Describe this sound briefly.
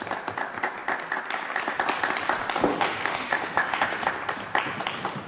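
Audience applauding.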